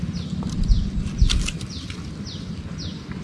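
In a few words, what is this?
pruning shears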